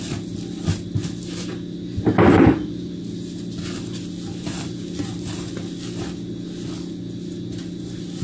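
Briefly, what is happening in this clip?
Bread dough being kneaded by hand on a plastic-covered table: scattered soft thuds and knocks.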